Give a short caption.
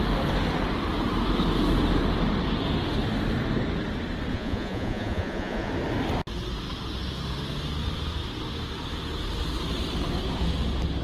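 Street traffic: cars driving past on the road alongside.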